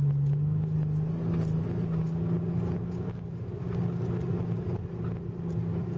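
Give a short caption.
Mitsubishi Pajero's engine heard from inside the cabin, running steadily under load as the 4WD drives through soft sand.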